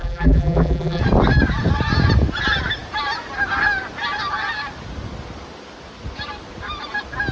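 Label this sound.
geese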